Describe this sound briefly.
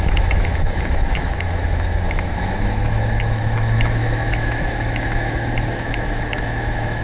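Outboard motor of an inflatable coach boat running steadily under way.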